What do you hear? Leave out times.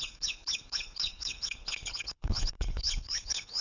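Booted eagle calling at the nest.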